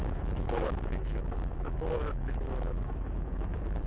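Off-road vehicle driving along a bumpy dirt track, heard from on board: a loud, constant rumble of engine, tyres and wind on the microphone, overdriving the recording.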